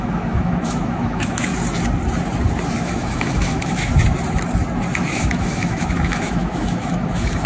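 Clear adhesive tape crinkling and rustling as cotton stuffing is pushed into a cloud-shaped tape squishy, with scattered small crackles and clicks over a steady low background hum.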